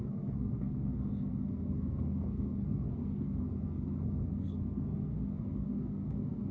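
Steady low background hum with no speech, and a couple of faint soft clicks in the middle.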